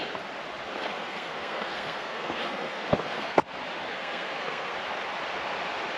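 Steady rushing outdoor background noise. A sharp click a little past halfway is followed by a brief drop in level.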